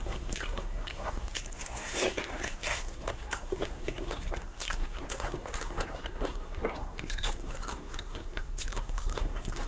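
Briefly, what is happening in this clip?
Close-miked eating: wet chewing and biting on mouthfuls of noodles and meat, with clicking mouth noises throughout and several longer slurping sounds.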